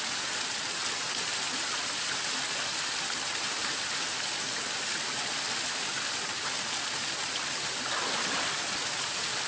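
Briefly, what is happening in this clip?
A small mountain stream rushing steadily over rocks and a little waterfall.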